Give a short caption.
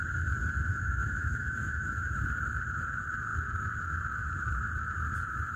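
A dense frog chorus merging into one continuous, steady drone at a single pitch, with a thin, steady high hiss above it and a low rumble underneath.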